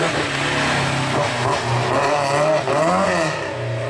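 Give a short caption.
BMW E30 rally car's engine revving hard under acceleration.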